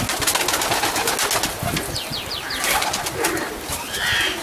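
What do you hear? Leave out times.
Domestic pigeons pecking grain off concrete.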